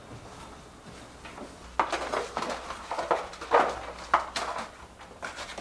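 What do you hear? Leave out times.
Ceramic bowls clinking and knocking against each other and the metal drawer as they are lifted out of a pull-out kitchen drawer.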